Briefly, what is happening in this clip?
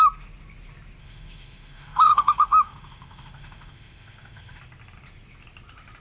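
Zebra dove (perkutut) cooing.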